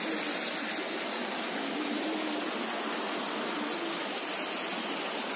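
Stream water rushing steadily over rocks, a constant even rush of running water.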